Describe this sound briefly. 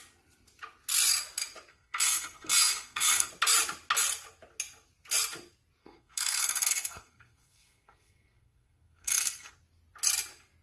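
Socket ratchet clicking in repeated short strokes as it turns the threaded rod of a bearing-press tool, drawing a brass spigot bearing into the crankshaft.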